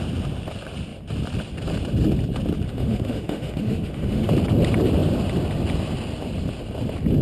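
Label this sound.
wind noise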